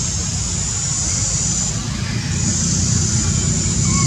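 Outdoor background noise: a steady low rumble under a high, hissing buzz that swells and drops away every couple of seconds, with a faint short chirp near the end.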